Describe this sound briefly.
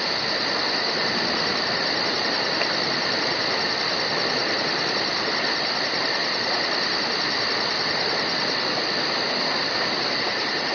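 Steady chorus of insects, such as crickets or katydids, in summer woods: shrill sustained tones with a fast, even pulsing buzz high above them.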